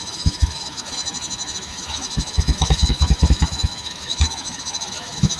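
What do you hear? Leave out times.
Computer keyboard keys tapped in quick runs of dull clicks, stepping through a dropdown list.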